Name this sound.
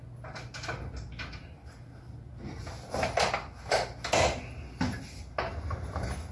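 metal parts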